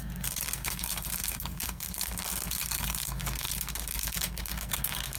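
Packaging crinkling and rustling as a stack of flashcards is worked out of it: a dense, irregular run of sharp crackles.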